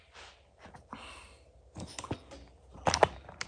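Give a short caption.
A few faint, scattered clicks and knocks, as of small objects being handled and set down.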